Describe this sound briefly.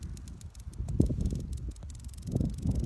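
Irregular gusting rumble of wind buffeting a phone's microphone, mixed with rubbing and handling noise as the phone is moved about.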